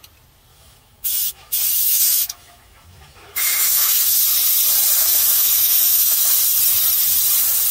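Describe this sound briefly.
Dual-action gravity-feed airbrush spraying enamel paint: a steady hiss of air and atomised paint that stops and restarts several times as the trigger is let off between passes.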